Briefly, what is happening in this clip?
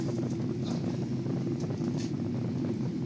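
Steady cabin noise of an airliner descending to land: an even, low rumble of engines and airflow heard through the cabin, with a few faint high ticks.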